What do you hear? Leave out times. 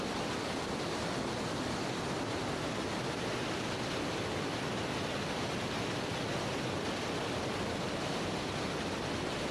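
Mountain waterfall pouring: a steady, unbroken rush of falling water.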